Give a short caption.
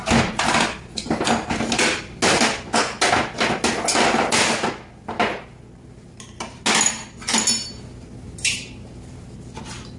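Stainless steel ring molds clattering as they are handled and set down on a steel worktop: a quick run of knocks and clinks.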